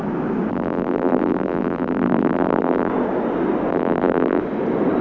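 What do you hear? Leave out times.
Airbus A400M's four TP400 turboprops with eight-bladed propellers passing low overhead in a flying display.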